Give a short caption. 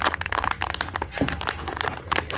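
Clear plastic packaging bag crinkling as hands handle the squishy toy sealed inside it, in irregular bursts of crackles.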